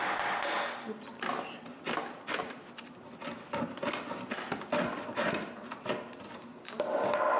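A wooden mallet striking a chisel in quick blows, then hand-plane strokes shaving wood, as a timber-frame tenon too tight to fit is trimmed down; mallet knocks on the joint near the end.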